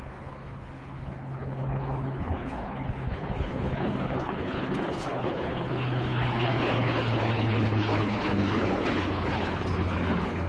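Small plane flying low overhead: a steady engine drone that grows louder, peaking about two-thirds of the way in, and drops in pitch as it passes.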